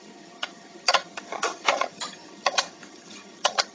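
Loose wooden offcuts and boards clacking and knocking against each other as someone steps onto a scrap-wood pile and shifts pieces in it. About ten sharp, irregular wooden clacks, some in quick pairs.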